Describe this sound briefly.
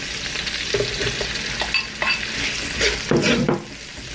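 Food frying in a wok on a gas stove: meat sizzling while a metal spatula clicks and scrapes against the pan.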